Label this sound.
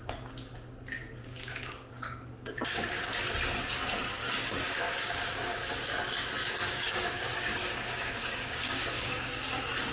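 running water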